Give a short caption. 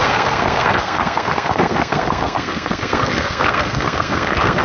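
Steady rush of wind and splashing spray from a motor launch running at speed across the water.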